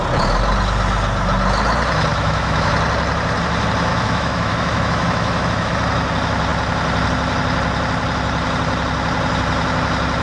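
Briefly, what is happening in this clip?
Mack 350 diesel engine of a 1983 Mack RD686S dump truck running steadily while its three-stage hoist raises the dump bed.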